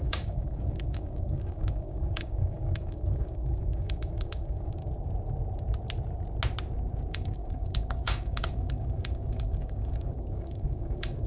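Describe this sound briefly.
Wood fire crackling in a wood stove, with irregular sharp pops, a few louder ones, over a steady low rumble of blizzard wind.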